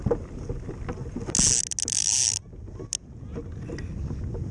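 Ice boat's runners rumbling and clattering over lake ice at speed, with wind on the microphone. About one and a half seconds in, a loud hiss lasts about a second and cuts off sharply, and a single sharp click follows near the middle.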